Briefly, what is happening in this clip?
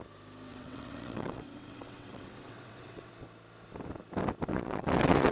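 Wind buffeting the camera microphone in gusts over the steady low drone of a BMW touring motorcycle's engine under way.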